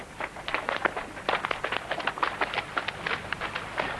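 Water splashing as bottlenose dolphins swim fast along the surface of the pool: a quick, irregular run of short slaps and splashes.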